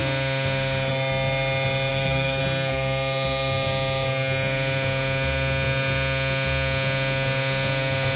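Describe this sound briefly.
Small airbrush compressor running with a steady electric hum, with a faint hiss of air as the airbrush sprays paint.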